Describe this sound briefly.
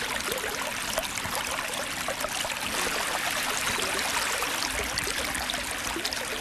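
Shallow stream running over a rocky bed: a steady rush of water.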